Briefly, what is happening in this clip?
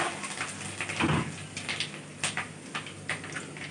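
Curry leaves, dal and tempering spices frying in hot oil in an aluminium kadai: a soft, steady sizzle that slowly dies down, broken by a few sharp clicks and knocks.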